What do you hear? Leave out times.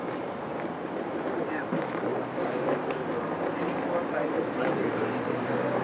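Background chatter of several people's voices, with no words clear.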